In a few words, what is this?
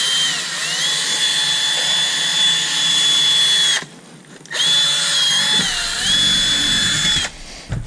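cordless screwdriver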